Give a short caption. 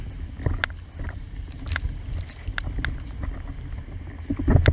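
Water splashing and rushing against a windsurf board under sail, in irregular bursts, over a steady low rumble of wind on the board-mounted microphone.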